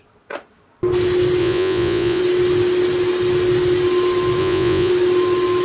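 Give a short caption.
A few faint taps and rustles as powder is poured into a powder coating gun's cup.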